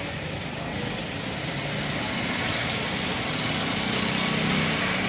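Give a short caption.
Patties frying on a large flat iron griddle.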